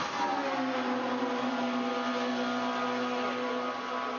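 Open-cockpit hillclimb racing car's engine at high revs passing close by. Its note falls as it goes past, then holds steady and fades slightly as the car carries on up the road.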